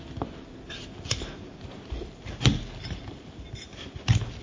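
Kitchen knife cutting broccoli florets from the stalk on a wooden cutting board: faint crisp cuts through the stems and a few sharp knocks of the blade on the board. The loudest come about halfway through and near the end.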